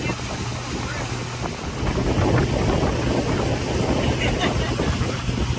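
Pontoon boat's motor running steadily underway, with wind buffeting the microphone and water rushing past, the wind and water growing louder about two seconds in.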